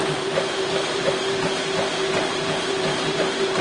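Matrix treadmill in use with a runner on it: the belt motor's steady whine under a quick, even rhythm of footfalls landing on the deck.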